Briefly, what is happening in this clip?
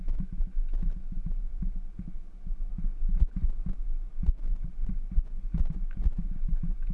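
Bicycle riding over a rough gravel trail, heard through a bike-mounted camera's microphone: a steady low rumble and wind buffeting, with frequent knocks and rattles from bumps in the path.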